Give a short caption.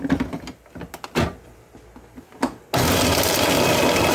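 A few sharp clicks and knocks.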